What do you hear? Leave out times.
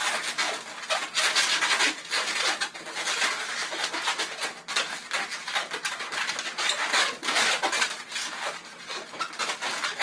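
Latex 260 modelling balloons squeaking and rubbing against each other as they are twisted and woven by hand: a dense, irregular run of squeaks and creaks that never stops.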